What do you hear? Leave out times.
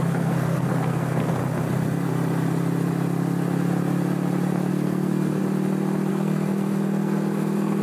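1979 Suzuki GS425L's air-cooled parallel-twin engine under way.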